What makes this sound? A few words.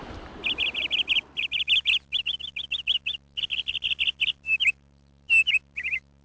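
bird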